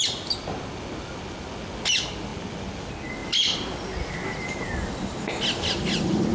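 A bird in the trees gives three loud, short, harsh calls a second or two apart, then fainter calls about five and a half seconds in. A low rumble builds near the end.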